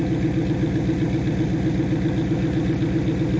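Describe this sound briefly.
1995 Pontiac Trans Am's 5.7-litre LT1 V8 idling steadily through a MagnaFlow exhaust, with an even, regular pulse.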